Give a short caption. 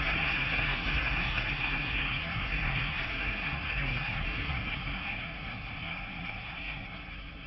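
Steady wind and road noise on a camera riding on a moving vehicle.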